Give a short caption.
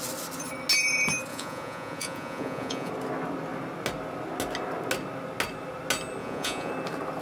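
Blacksmith's hammer striking hot iron on an anvil: irregular blows.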